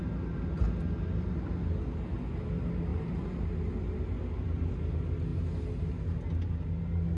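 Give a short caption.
Steady low engine rumble heard from inside an airport apron bus.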